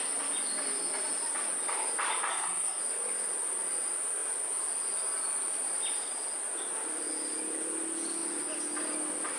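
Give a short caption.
Steady high-pitched insect chorus, with wild bird chirps over it.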